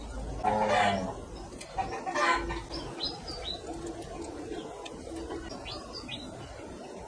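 Birds calling in the background: two fuller calls about a half and two seconds in, then a scatter of short high chirps.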